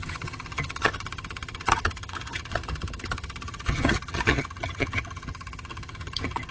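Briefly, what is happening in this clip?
Scattered clicks and light rattles of hands working a gear shift cable and plastic console trim.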